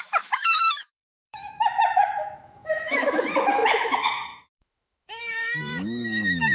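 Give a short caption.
Spotted hyena calling.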